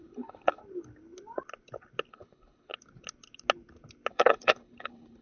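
Hobby knife cutting and scraping into the polyethylene hull of a shotgun shell: a scatter of small, sharp clicks and crackles, busiest near the end.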